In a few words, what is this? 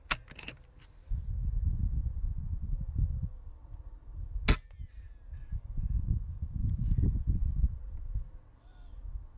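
air rifle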